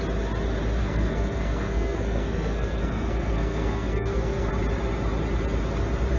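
Pickup truck engine running steadily, with a constant hum and a low rumble that swells briefly near the end.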